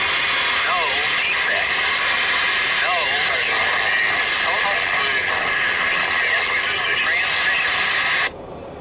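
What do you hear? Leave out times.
Railroad radio transmissions over a scanner, thin and hissy.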